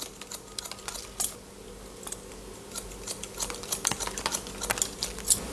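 Barber's scissors snipping wet hair: quick, irregular clicking cuts that come thicker in the second half.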